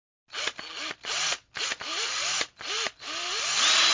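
Electric drill motor revved in several short trigger pulls, its pitch rising and falling with each, then held for a longer run near the end.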